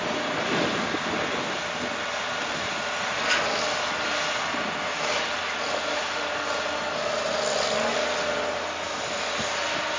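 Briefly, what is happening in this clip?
Cat 584 forwarder's diesel engine running steadily while its hydraulic crane loads logs, with a steady mechanical tone that shifts slightly in pitch. A handful of sharp knocks, from logs and the grapple striking as they are handled, stand out over it.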